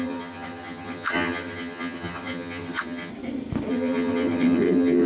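Soft pitched whining: a short steady whine at the start and a wavering one in the last two seconds. Two sharp clicks come between them, about a second and a half apart.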